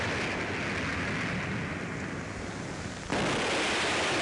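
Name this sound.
recoilless rifle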